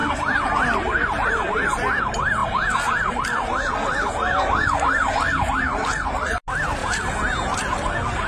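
Emergency-vehicle siren in a fast yelp, its pitch sweeping up and down about three times a second, over steady low background noise. It cuts out for an instant about six and a half seconds in.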